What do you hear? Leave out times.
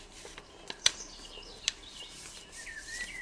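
Paper crinkling and creasing in short, scattered sharp clicks as a sheet of origami paper is folded and pressed flat by hand. Birds chirp faintly in the background throughout.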